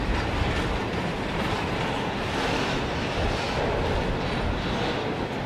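Double-stack container well cars of a CP Rail freight train rolling past: a steady rumble of steel wheels on rail.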